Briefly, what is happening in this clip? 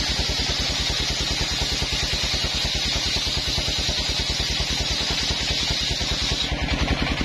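Engine-driven homemade table circular saw ripping coconut-wood planks. The engine runs steadily throughout.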